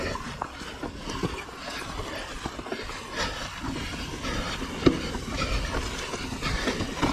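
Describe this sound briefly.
Full-suspension mountain bike descending a steep rocky trail: tyres clattering over loose stones and boulders, with the bike rattling in a continuous run of small knocks.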